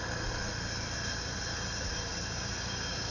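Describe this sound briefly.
Compressed air hissing steadily through a Fiat 500 F 499cc air-cooled twin during a leak-down test, escaping past the piston rings. It sounds aggressive, but this is normal ring leakage with a low reading of about 10%.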